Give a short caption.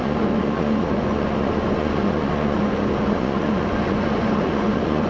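Tractor engine idling steadily.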